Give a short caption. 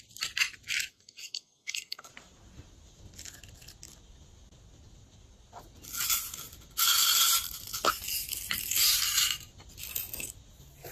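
Glossy slime being mixed and worked by hand: irregular bursts of sticky clicking and crackling with short quiet gaps.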